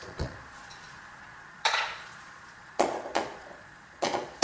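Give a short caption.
Sheet-metal access panel of a Goodman air handler being worked loose and handled: a string of sharp metallic clicks and knocks, softer rubbing first.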